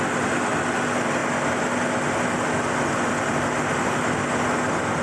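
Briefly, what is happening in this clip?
Ford Duratorq TDCi turbodiesel pickup engine running hot at a steady 2,500 rpm.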